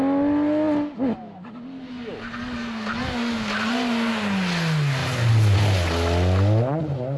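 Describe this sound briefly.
Rally cars at full speed on a gravel stage: a Porsche 911 GT3's flat-six revving hard and falling back through gear changes as it passes.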